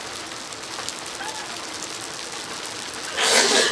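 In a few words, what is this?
human voice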